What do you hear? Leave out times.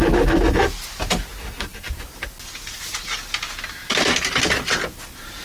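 Oscillating multi-tool cutting into a plastic parcel shelf.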